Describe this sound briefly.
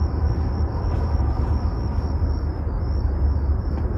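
Crickets chirping at night: a steady, high, finely pulsing trill, over a low steady rumble.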